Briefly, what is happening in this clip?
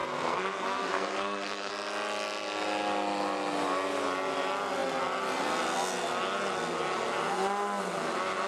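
Several large radio-controlled aerobatic planes' engines and propellers running together as the planes hang in a hover, overlapping drones whose pitch keeps rising and falling as the throttles are worked to hold them up.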